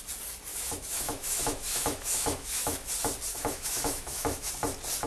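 Paintbrush bristles swishing back and forth over a wooden bed headboard as chalk paint is brushed on: faint, even strokes, about four or five a second.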